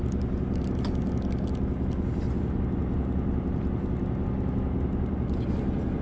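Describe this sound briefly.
Steady low drone of the fishing boat's engine running at a constant pitch, with a few faint clicks.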